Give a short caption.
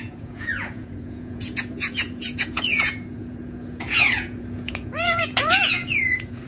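Indian ringneck parakeet vocalizing in repeated bursts of short squawks and chatter with quick rising and falling pitch glides, mixed with quick runs of sharp clicks.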